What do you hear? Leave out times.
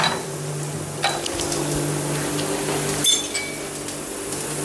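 Rice-and-potato pancakes sizzling in oil on a flat nonstick pan, with a few short knocks and scrapes against the pan as the pancakes are lifted and turned by hand.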